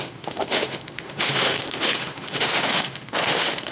Costabela, Rijeka, walking on beach
walking on beach.
recording setup: M/S (Sony stereo condenser via Sony MD @ 44100KHz 16Bit